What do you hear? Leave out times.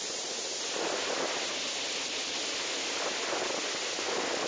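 Wind rushing over the microphone of a camera on a motorcycle at riding speed: a loud, steady rush that swells a little in a few stretches.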